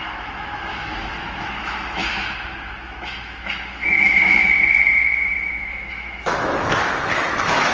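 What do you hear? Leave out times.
Hockey game sound at rinkside: skates scraping the ice with sharp clacks of sticks and puck.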